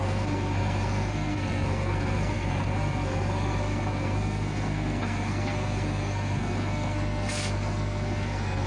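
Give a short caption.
JCB 3DX backhoe loader's diesel engine running steadily while the backhoe digs, swings and dumps soil, its note shifting slightly with the hydraulic work.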